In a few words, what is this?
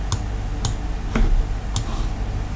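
computer mouse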